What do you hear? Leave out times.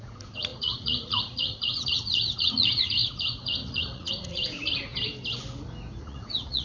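Bird calls.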